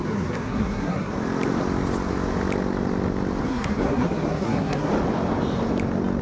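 Motorcycle engine running at steady cruising speed in traffic, with wind rushing over the microphone. A faint tick comes about once a second.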